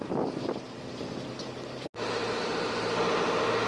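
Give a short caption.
Small fishing boat's engine running steadily, with irregular clatter and splashing as a king crab pot is hauled aboard over the rail.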